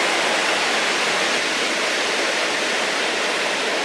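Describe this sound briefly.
Heavy typhoon surf breaking on a rocky shore.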